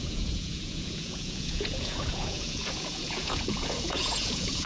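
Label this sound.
kayak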